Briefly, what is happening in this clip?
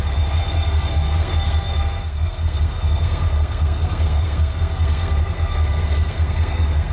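Two Norfolk Southern diesel-electric locomotives running on the main line as they approach and pass close by.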